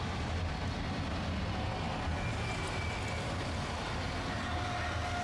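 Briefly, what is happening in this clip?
Boeing 777-300ER's twin turbofan engines at takeoff thrust during the takeoff roll and lift-off, a loud, steady rush of jet noise.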